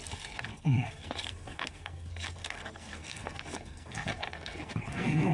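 A person chewing noisily, with wet mouth clicks and smacks. There is a short falling hum about half a second in, and near the end a longer, louder drawn-out "mmm" of appreciation.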